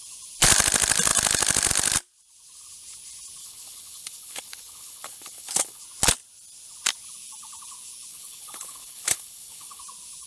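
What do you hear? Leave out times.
VFC HK416D Gen2 gas-blowback airsoft rifle firing.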